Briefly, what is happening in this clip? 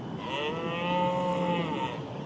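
Red deer stag roaring in the autumn rut: a run of about six deep, drawn-out roars one after another.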